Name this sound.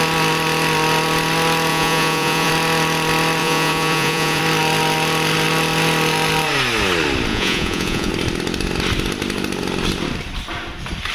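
brush cutter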